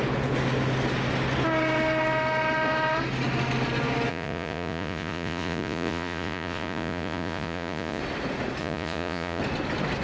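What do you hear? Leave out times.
Class 55 Deltic diesel locomotive 55022, heard from a coach behind it: its two Napier Deltic two-stroke engines keep up a steady low drone.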